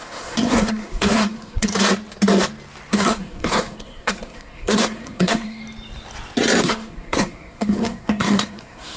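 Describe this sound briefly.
Cast iron pot and lid clanking as they are handled.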